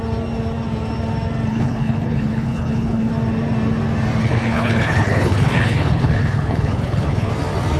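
A motor engine running steadily, growing a little louder around the middle.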